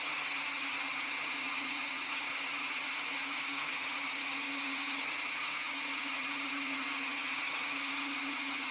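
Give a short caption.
Dremel rotary tool running steadily at 15,000 RPM with a 1/8-inch 60° V-bit, thread milling an M4 thread into a beech spigot: a steady hum with a high whine and hiss.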